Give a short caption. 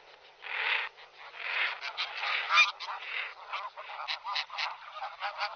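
Many geese calling from a flock: a dense run of short, overlapping honks.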